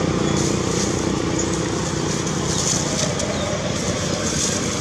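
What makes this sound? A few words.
vehicle engine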